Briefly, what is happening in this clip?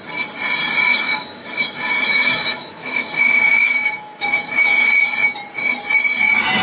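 Metal-cutting squeal from a truck brake drum being machined.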